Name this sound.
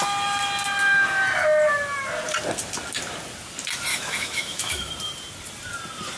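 rooster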